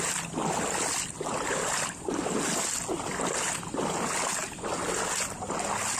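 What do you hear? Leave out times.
Footsteps wading through shallow floodwater.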